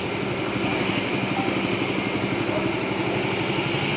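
Mini coffee huller running, driven by its small petrol engine at a steady speed while dried coffee beans are fed into the hopper.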